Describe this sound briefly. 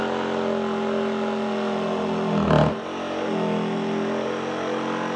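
DeWalt 20V XR cordless jigsaw cutting a curved line through thick lumber in straight, non-orbital mode: the motor runs steadily under load while the blade chatters and vibrates, because it won't bite well through the wood.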